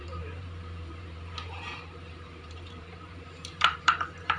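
Light clicks and taps of hands handling crisp fried puris on a ceramic plate while stuffing them with potato filling, in a quick run of about five clicks near the end, over a steady low hum.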